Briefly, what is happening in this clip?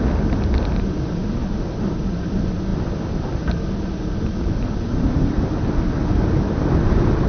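Wind buffeting the microphone of a moving camera.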